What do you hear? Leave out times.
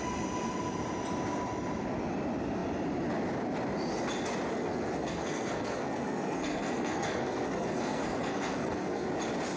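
NYC subway trains.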